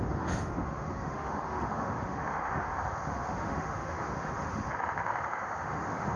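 Steady rumbling rush of wind and breaking surf, with a loud low buffeting like wind on the microphone.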